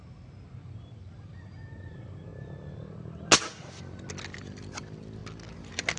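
A single sharp shot from a tiksay fishing gun about three seconds in, the loudest thing heard, followed by a string of short sharp clicks. Faint bird whistles sound before the shot.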